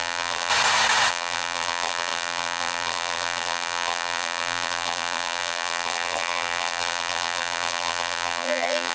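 P-SB7 spirit box sweeping the radio band, giving a steady rush of static. A brief voice-like fragment comes through near the end.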